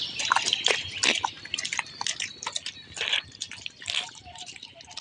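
Water dripping and splashing from a wet, mud-laden fishing net into shallow muddy water: many small irregular drips and splashes, fading away toward the end.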